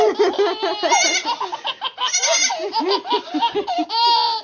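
A baby laughing in a run of short giggles, with adults laughing along.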